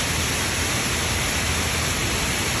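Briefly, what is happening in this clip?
Rain falling steadily over the city, an even hiss with a low, uneven rumble underneath.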